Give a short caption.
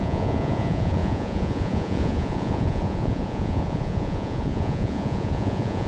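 Harbour ferry's engines running with a steady low drone over the rush of water churned up in its wake.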